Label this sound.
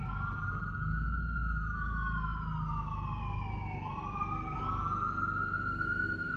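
siren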